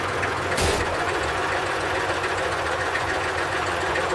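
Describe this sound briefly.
Small tractor engine running steadily.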